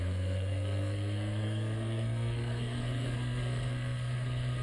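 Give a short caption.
Motorcycle engine heard from the rider's seat over a steady rush of wind and road noise.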